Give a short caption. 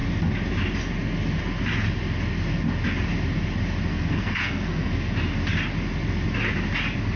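Hotpoint Aquarius TCL770G condenser tumble dryer running its cool-tumble stage: the drum turns with a steady low hum and rumble, and irregular light clicks come through it.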